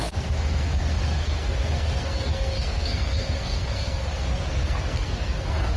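Low outdoor rumble with a small bird calling a quick run of five short chirps in the middle, about three a second.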